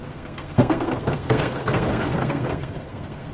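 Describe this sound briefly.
Autocar ACX McNeilus rear-loader garbage truck running steadily, with repeated bangs and clatters of recyclables being tipped into the rear hopper.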